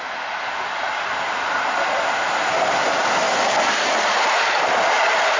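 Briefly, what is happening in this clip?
PKP Intercity express train passing through the station at speed without stopping.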